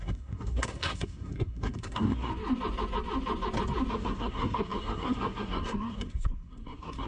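Keys jangle at the ignition, then the classic Volvo station wagon's starter cranks the engine over steadily for about four seconds before stopping: a car that won't start.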